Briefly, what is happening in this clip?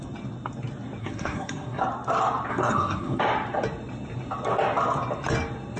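Wooden spatula stirring thick curry in a stainless steel pot: irregular knocks and scrapes against the pot with wet squelches of the gravy, over a steady low hum.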